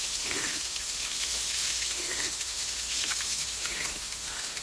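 Water pouring steadily from a stone spout and splashing onto the stone below, with a few short slurping sips as a man drinks from his cupped hand.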